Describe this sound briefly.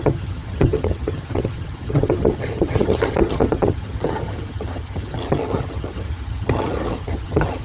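Irregular knocks, rubbing and scraping picked up by the camera mounted on the RC glider as the model is handled and carried, with no motor running.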